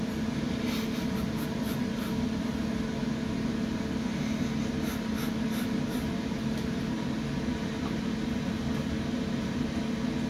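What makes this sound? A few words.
cat claws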